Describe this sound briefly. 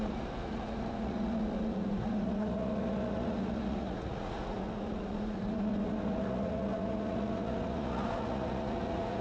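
Toyota 4A-GE 20-valve twin-cam four-cylinder engine droning steadily at highway speed, heard from inside the car over wind and road noise. Its pitch dips and climbs a little a few times as the throttle changes.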